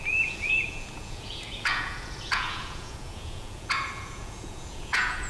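Wild turkey gobbling, four loud gobbles about 2, 2.3, 4 and 5 seconds in, after a run of three quick high notes at the start.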